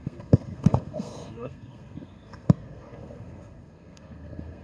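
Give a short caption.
Football being kicked at a goalkeeper and stopped by his gloves.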